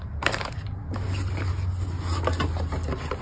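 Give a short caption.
Hands handling snack packaging: a plastic snack wrapper crinkling and the cardboard snack box being moved, heard as scattered crackles and rustles.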